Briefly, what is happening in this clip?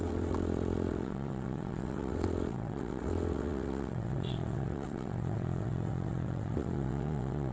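TVS Apache RTR 200 4V's single-cylinder engine under way, revving up and dropping back in pitch at each gear change.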